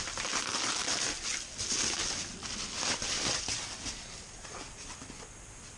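Padded paper mailer crinkling and rustling as it is pulled open, loudest about a second in. A few shorter rustles follow as a small cardboard box is slid out, and the sound dies away after about four seconds.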